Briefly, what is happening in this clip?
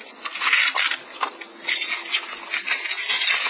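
Raccoons eating dry cat kibble from a metal bowl: faint, irregular bouts of crisp crunching and clicking as they chew and paw through the pellets.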